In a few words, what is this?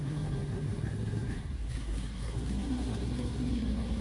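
car engine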